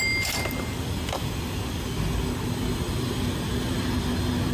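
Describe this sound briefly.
Street ambience with a steady hum of vehicle engines and traffic.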